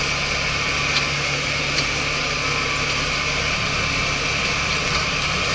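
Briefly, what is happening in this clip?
Cab interior sound of an Iseki TJV semi-crawler farm tractor travelling on a paved road at about 12 km/h.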